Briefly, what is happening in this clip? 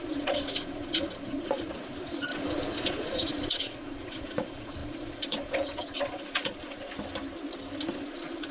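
Scattered small clicks and scratchy rustles over a steady low hum.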